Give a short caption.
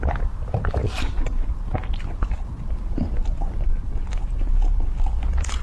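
Close-miked eating sounds: a pink ring-shaped cake being bitten and chewed, giving many short, irregular clicks and mouth noises.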